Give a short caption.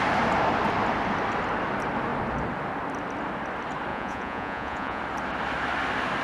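Road traffic.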